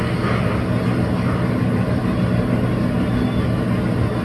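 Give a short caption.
Long-haired tabby cat purring.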